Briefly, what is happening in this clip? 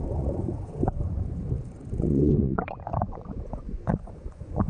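Muffled underwater rumbling and gurgling of water moving around a submerged action camera's housing.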